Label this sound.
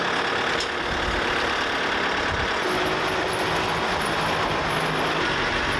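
tractor engine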